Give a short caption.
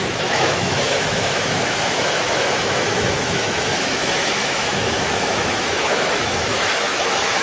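Pressure-washer lance spraying a continuous jet of water onto a van's bodywork, rinsing off the foam: a steady, loud hiss that swells a little as the spray moves over the panels.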